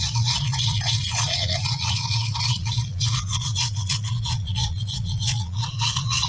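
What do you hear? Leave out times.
Teeth being brushed with a toothbrush: rapid, continuous scrubbing strokes of the bristles against the teeth inside the mouth.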